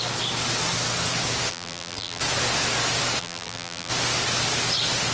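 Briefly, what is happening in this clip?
Steady background hiss with a low hum underneath, and a few faint, very short high chirps scattered through it; no clear work or machine sound stands out.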